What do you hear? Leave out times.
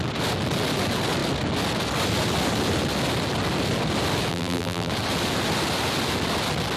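Strong wind buffeting the microphone in a loud, steady rush, with choppy harbour waves slapping against a concrete seawall underneath.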